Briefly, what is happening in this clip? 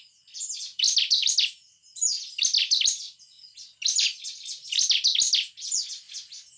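Bar-winged prinia (ciblek) singing.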